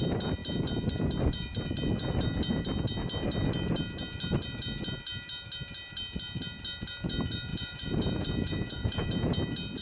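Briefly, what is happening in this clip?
Griswold mechanical level-crossing bells ringing continuously with fast, even hammer strikes on steady bell tones. The crossing has been activated for an approaching train.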